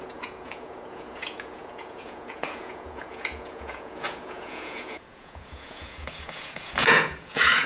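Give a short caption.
A large kitchen knife sawing through a smoked sausage on a wooden cutting board.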